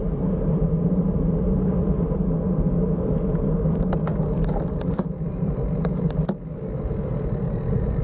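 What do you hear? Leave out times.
Steady wind and road rumble picked up by a bicycle-mounted camera while riding on asphalt.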